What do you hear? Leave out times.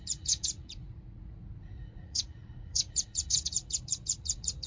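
Velvet-fronted nuthatch calls.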